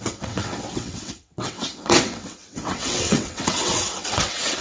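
Cardboard shipping box being opened by hand: scattered rustling and scraping of cardboard and packing, with one sharp, louder sound about two seconds in.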